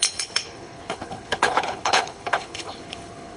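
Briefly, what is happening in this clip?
Irregular metallic clinks, taps and short rattles of small metal parts being handled and fitted together while a gear reduction unit is assembled.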